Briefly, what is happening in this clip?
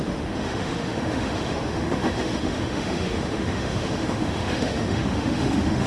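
BNSF freight locomotive horn blowing a multi-tone chord: two short blasts.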